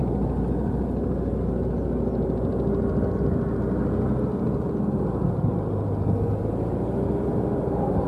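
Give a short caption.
Diesel engine of a crawler-track rice-paddy tilling machine running steadily under load as it works a flooded field.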